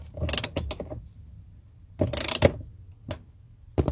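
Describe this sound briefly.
Small clicks and scrapes of a grounding screw and its ground wire being worked by hand into the plastic lower dash panel.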